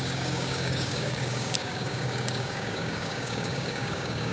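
A boat's motor running steadily at an even pitch as the boat moves across shallow water.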